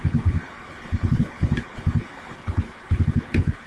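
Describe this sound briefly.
Typing on a computer keyboard, heard as dull low thumps in quick clusters of a few keystrokes.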